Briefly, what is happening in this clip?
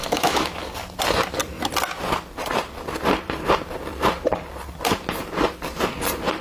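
Close-up crunching of a block of packed, snow-like ice as it is bitten and chewed: a dense, continuous run of crisp crackles.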